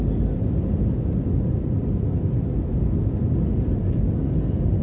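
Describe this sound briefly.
Steady low rumble of a jet airliner's engines and airflow, heard from inside the passenger cabin in flight.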